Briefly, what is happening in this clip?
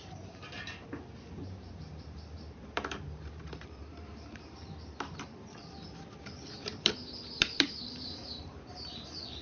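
A small screwdriver backing screws out of a hard plastic toy remote-control car body, with scattered sharp clicks and taps of plastic parts and small metal screws being set down and dropped on a hard tabletop.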